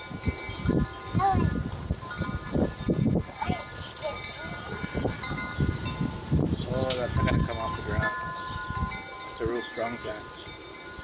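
Wind chimes ringing, several clear tones held and overlapping, under repeated low thumps and knocks.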